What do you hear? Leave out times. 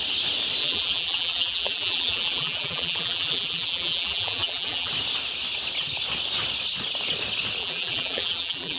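A large flock of week-old chicks peeping all at once, a dense, continuous high-pitched chorus.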